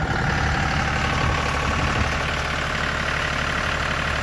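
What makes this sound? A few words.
tractor engine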